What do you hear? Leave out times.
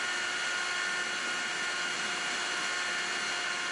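Model aircraft's motor and propeller running at a steady high whine, heard on board the plane, over a constant rush of wind noise.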